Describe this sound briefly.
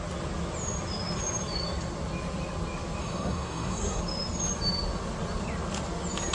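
Honeybees humming around an open Layens hive.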